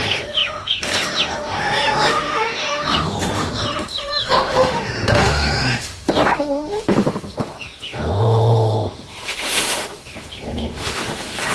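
Domestic chickens, hens and chicks, clucking and peeping continually, with one longer drawn-out call a little past the middle. A few sharp knocks and rustles break in, around the middle and toward the end.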